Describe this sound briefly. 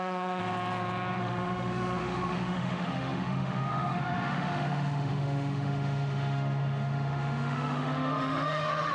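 Tuned Nissan S15 Silvia's engine being driven hard on a circuit lap, revs climbing and falling through the gears.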